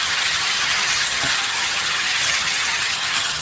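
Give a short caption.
Chicken strips with onion and green bell pepper sizzling steadily in an electric skillet as they are stirred with a silicone spatula.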